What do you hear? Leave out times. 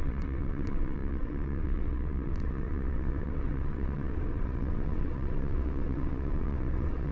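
Steady road and engine rumble inside a moving car.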